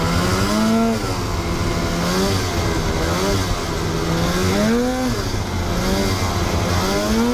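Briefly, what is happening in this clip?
2004 Polaris RMK 800 snowmobile's two-stroke twin engine running under way.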